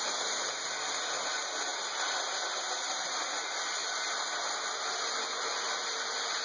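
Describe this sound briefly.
Lionel electric toy train running on three-rail tinplate track, a steady whirring rumble of the motor and wheels.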